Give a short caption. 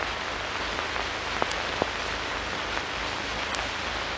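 Surface noise of an old film soundtrack: a steady hiss with a few sharp clicks scattered at irregular moments.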